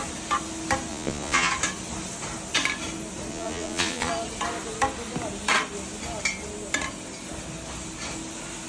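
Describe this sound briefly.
Factory work noise: a steady hiss and hum with about a dozen irregular sharp clicks and knocks, as of metal parts being handled.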